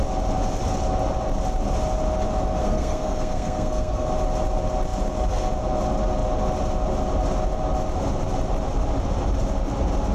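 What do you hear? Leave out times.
Cabin noise of a Neoplan AN440LF low-floor transit bus under way: a steady drone and road rumble with a held whine of several tones that barely changes.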